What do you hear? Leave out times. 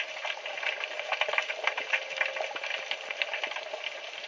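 Underwater reef ambience picked up by a submerged camera: a dense, irregular crackle of small clicks over a steady hiss.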